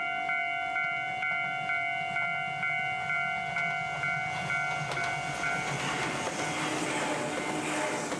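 Tobu 10000-series electric train approaching and passing close by: its rumble grows from about one and a half seconds in, and wheel and rail noise is loudest in the last few seconds before cutting off abruptly. Under it, a steady metallic chime pulses about twice a second.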